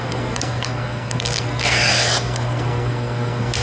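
Vinyl decal being applied to a car hood: a few light ticks and a short hissing rustle about two seconds in, as the transfer tape is handled and peeled, over a steady low hum.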